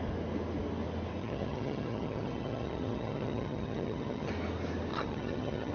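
Steady rumble and low hum of a commercial kitchen's extractor hood and ovens running, with a few light clicks in the second half.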